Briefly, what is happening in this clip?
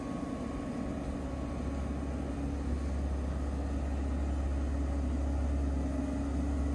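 Wise boat-yard travel hoist running steadily as it drives along carrying a yacht in its slings, a steady engine hum over a low rumble.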